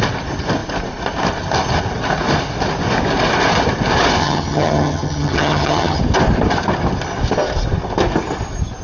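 CH-47 Chinook tandem-rotor helicopter on the ground with its rotor system breaking up: a dense, rapid clatter of knocks and rattles with several louder bangs about midway, over a thin high whine that slowly falls in pitch.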